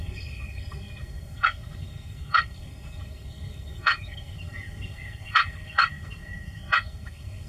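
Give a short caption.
Wild turkeys calling.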